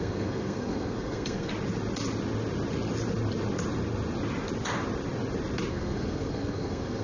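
Irregular taps and clicks of typing on a tablet's touchscreen keyboard, about eight separate clicks over a steady low hum, the loudest a little after two seconds in.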